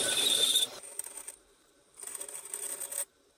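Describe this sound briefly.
Drill press bit cutting into a workpiece clamped in a drill-press vise, in three feeds.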